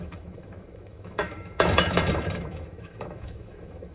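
A plastic slotted spoon stirs gandules in sauce in a metal pot, with a brief loud clatter of the spoon knocking against the pot about two seconds in.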